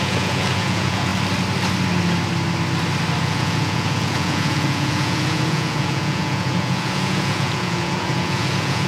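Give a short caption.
Pickup truck engine running steadily at low speed as it backs a boat trailer down the ramp into the water.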